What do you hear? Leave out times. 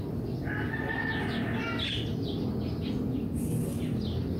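Birds chirping in short, high calls scattered through, over a steady low background rumble.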